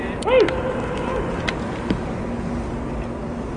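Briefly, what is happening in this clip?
Open-air ballpark background noise, steady throughout.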